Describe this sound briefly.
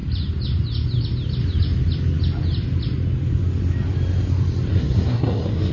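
Steady low outdoor rumble.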